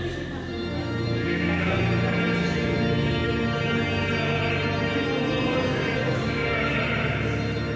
Fragment of a mass in de Cathédrale de Notre Dame (3). Binaural recording.